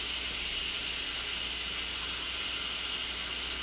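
Instant Pot electric pressure cooker letting off steam through its release valve: a steady high hiss as the pressure is released.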